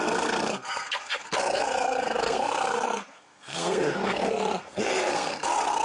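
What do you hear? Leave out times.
A dog growling playfully in drawn-out bouts whose pitch slides up and down, about four long bouts with short breaks between them.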